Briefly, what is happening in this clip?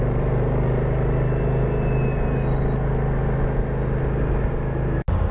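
BMW C650 GT scooter's parallel-twin engine running steadily while riding, under a haze of road and wind noise.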